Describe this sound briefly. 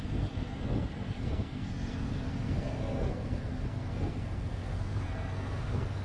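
Yamaha TW200's single-cylinder four-stroke engine running steadily while riding.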